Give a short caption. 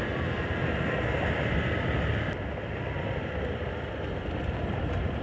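Motorcycle riding along a dirt road: a steady mix of engine and wind rush on the microphone, with the tyres running over loose dirt.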